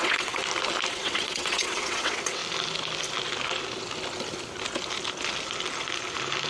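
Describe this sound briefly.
Mountain bike tyres crunching and crackling over a gravel trail, a dense run of small sharp clicks over a steady hiss, with a faint steady hum underneath.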